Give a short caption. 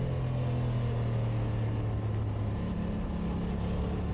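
Ducati ST 1000's L-twin engine running as the motorcycle is ridden, under a steady rush of wind noise. The engine note shifts with the throttle.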